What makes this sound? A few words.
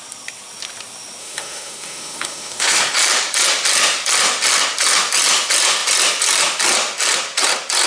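cordless drill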